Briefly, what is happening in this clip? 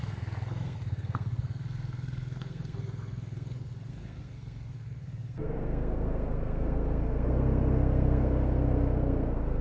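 Motorcycle engine running steadily at low revs.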